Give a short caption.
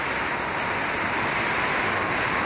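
Electric RC model plane's brushless motor and propeller heard from the onboard camera: a whine that rises and falls with the throttle through the flight, over heavy wind rush on the microphone.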